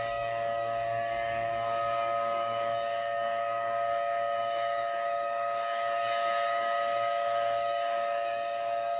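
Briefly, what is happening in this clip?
Federal Signal Thunderbolt 1000AT outdoor warning siren sounding the Alert signal: a loud, steady chord of several tones with no rise or fall in pitch.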